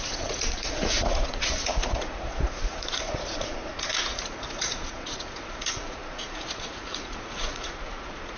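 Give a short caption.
Bicycle chain clinking and rattling in irregular light metallic clicks as it is threaded through the pulleys of a Wheeltop EDS OX 2.0 rear derailleur.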